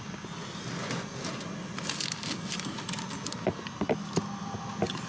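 Hands working on an opened HVAC outdoor unit: scattered clicks and knocks with light crackling, over a steady low hum.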